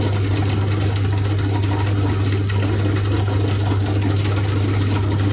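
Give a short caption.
Aquarium filter running: a steady low hum over a faint wash of moving water.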